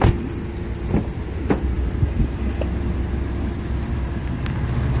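A car door slams shut with one sharp bang about a quarter second in, followed by a couple of faint clicks, over a steady low hum.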